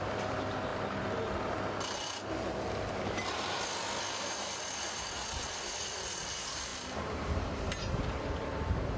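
SOOSAN STD11 hydraulic crawler drill rig running through a rod change: its diesel engine and hydraulics run steadily, with a louder hissing stretch from about three and a half to six and a half seconds in and a deeper rumble after it.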